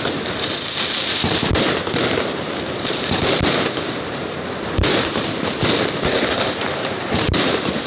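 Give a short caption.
Aerial firework shells bursting in an irregular barrage of sharp bangs, dozens of them, some in quick succession.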